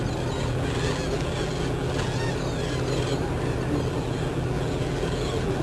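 A flock of cranes calling: many overlapping honking, trumpeting calls, on and on, over a steady low hum.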